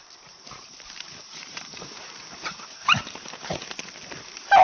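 Deer-hunting hounds barking a few times: two short barks about three seconds in and a louder bark near the end.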